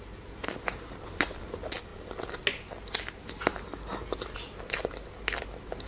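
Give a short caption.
Close-miked eating sounds of a person chewing spoonfuls of chocolate cake.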